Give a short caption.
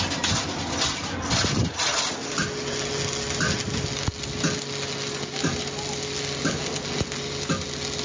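Stick (arc) welding on a steel truck axle tube: the arc crackles and sizzles steadily as a bead is laid around the repaired joint.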